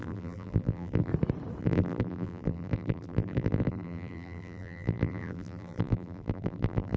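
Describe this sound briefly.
Fireworks display.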